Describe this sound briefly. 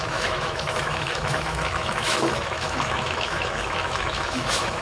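A coconut-milk vegetable stew simmering and bubbling steadily in a wok.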